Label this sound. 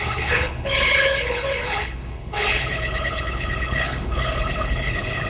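bus horn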